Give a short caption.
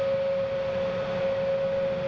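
Jet engines of a Lufthansa narrow-body twin-jet airliner taxiing at low power: a steady whine with one strong held tone over a rushing noise.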